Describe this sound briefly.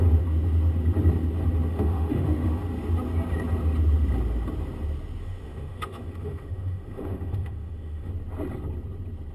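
Outboard motor running steadily under way.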